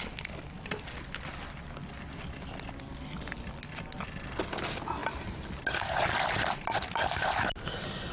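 Food frying in a pan while being stirred, with a sizzling hiss and scattered clicks of the utensil against the pan. The stirring and sizzling get busier about five seconds in.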